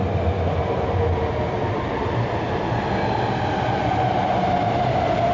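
Alstom Metropolis metro train pulling into the station and slowing. A steady rumble runs under a whine that slowly falls in pitch as it slows.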